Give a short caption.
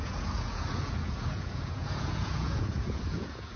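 City road traffic: cars passing along the road.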